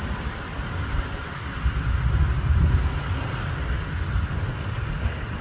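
A jet on final approach, heard from a distance as a steady low rumble with a hiss above it.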